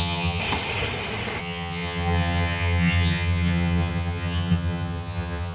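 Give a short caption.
Honeybees buzzing over an open hive, the hum swelling and fading as bees fly close.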